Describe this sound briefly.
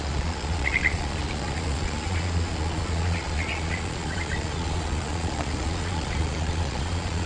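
Forest ambience.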